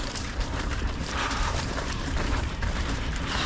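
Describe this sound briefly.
Mountain bike riding along a dirt trail: wind rumbling on the microphone over the rush of tyres on dirt.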